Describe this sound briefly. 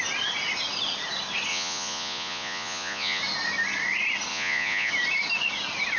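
Several birds singing and chirping at once: a busy, unbroken mix of short whistled calls, trills and quick downward-sweeping notes.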